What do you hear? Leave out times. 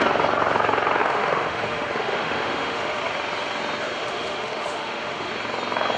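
AgustaWestland AW159 Wildcat, a twin-turboshaft helicopter, flying past in a display.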